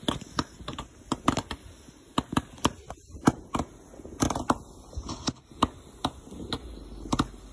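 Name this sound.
fireworks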